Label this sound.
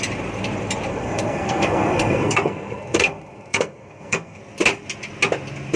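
hand tools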